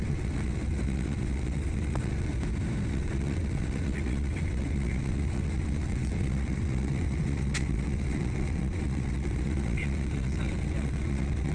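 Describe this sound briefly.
Airliner cabin noise during the landing approach, with flaps extended: a loud, steady low rumble of engines and airflow.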